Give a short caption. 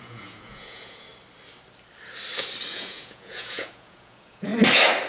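A man coughing into his elbow.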